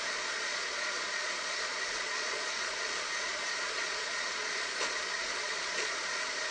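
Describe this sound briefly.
Electric hand mixer running steadily, its wire beaters whisking batter in a stainless steel bowl with small clicks against the metal.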